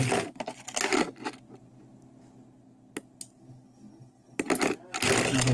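Plastic gate remote controls and their metal key rings clattering and jangling as they are handled on the desk, in two bursts: one at the start and one near the end, with two sharp clicks in between.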